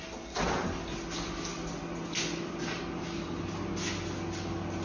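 Frigidaire refrigerator's top freezer door pulled open, a sudden thump about half a second in, followed by a steady low hum and a couple of light clicks.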